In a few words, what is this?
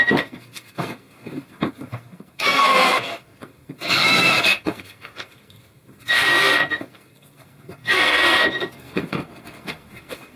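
cordless drill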